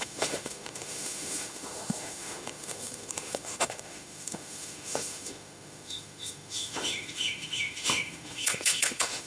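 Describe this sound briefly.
Birds chirping faintly in the background.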